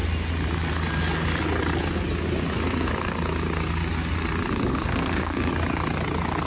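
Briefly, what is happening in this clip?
Air ambulance helicopter hovering low and climbing away, its rotors and engines running loud and steady with a strong low rotor hum.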